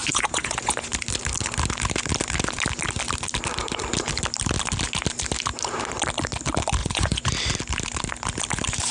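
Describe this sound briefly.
Fingers tapping and scratching rapidly on a hollow red plastic tomato-shaped object held close to a condenser microphone, a dense stream of close-up clicks over a faint steady hum.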